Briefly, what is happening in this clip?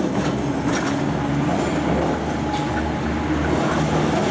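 W-class tram rolling slowly over curved track, its steel wheels squealing in short high tones a few times over a steady rumble and clatter of wheels on rail.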